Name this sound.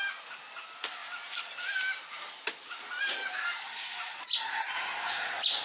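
rooster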